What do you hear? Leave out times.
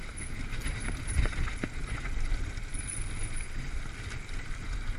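Mountain bike riding over a rough dirt singletrack, heard from a camera on the rider: a steady rumble of wind and tyres, with scattered clicks and rattles as the bike jolts over the ground.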